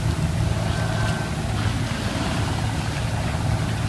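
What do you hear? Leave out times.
Steady low outdoor rumble.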